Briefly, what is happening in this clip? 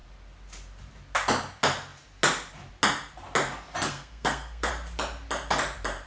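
Table tennis balls clicking as sidespin serves are struck with the bat and bounce across the table, in several bursts of sharp ticks.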